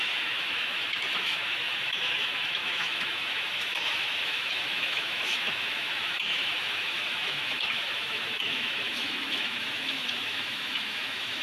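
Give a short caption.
Hand tool clicking against metal as bolts on a car's AC condenser mounting are worked loose. The clicks come singly.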